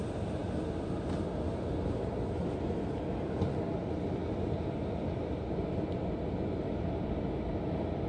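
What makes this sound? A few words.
air conditioner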